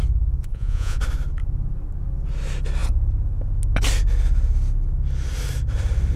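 A young man breathing heavily and gasping in fear, a breath every second or two, over a deep steady rumbling drone.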